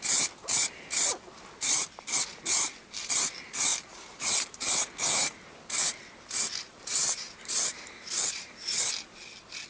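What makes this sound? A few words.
spray can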